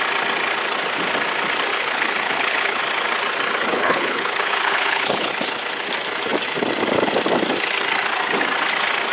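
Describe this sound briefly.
A motor running steadily.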